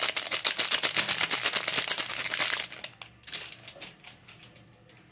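Plastic spice packet crinkling as garam masala is shaken out of it: a fast run of crackly clicks for about three seconds that then dies away.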